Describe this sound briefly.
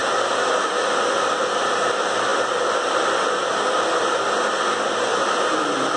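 Handheld hair dryer blowing steadily, drying freshly applied paint.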